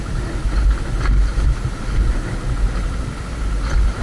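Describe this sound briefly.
Suzuki Thunder 125's single-cylinder engine running low under the rumble of riding a rough dirt track.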